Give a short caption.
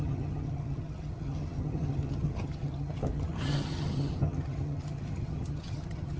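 Dodge Grand Caravan driving through a parking lot: a steady low rumble of engine and tyres heard from inside the cabin, with a few light clicks.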